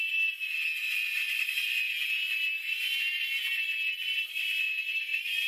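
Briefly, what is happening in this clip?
Unmodified $10 two-channel toy helicopter in flight: a steady high whine from its small electric motors and spinning rotors, wavering slightly in pitch.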